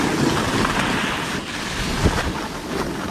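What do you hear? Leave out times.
Skis sliding and scraping over packed snow.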